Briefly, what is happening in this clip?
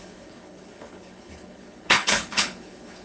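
Kitchenware clinking against hard surfaces.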